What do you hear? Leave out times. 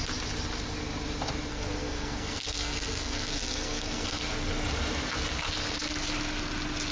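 Dry grass and leaves rustling and crackling as the cat moves.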